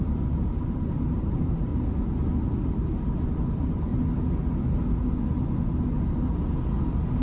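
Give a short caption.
Steady low rumble of tyre and engine noise heard inside a car cruising at motorway speed, with a thin steady tone running through it.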